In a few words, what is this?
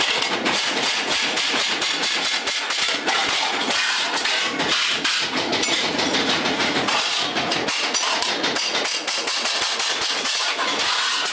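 hammer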